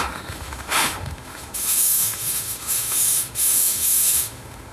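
Aerosol can of vegetable-oil cooking spray hissing in several short bursts as it is sprayed onto a grill grate.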